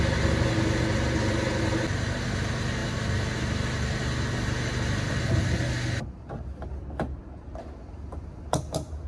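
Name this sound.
car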